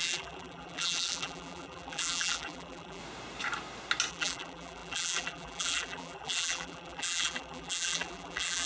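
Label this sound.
ratchet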